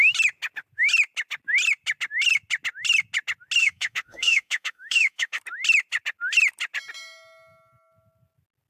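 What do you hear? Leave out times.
Grey francolin calling.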